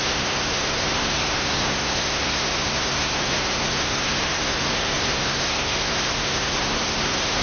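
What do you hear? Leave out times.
Steady, loud static hiss from a software-defined radio receiver tuned to 145.800 MHz in narrow FM, with no voice on the channel: the open receiver hissing while the ISS downlink is silent between transmissions.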